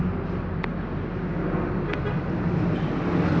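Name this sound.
airplane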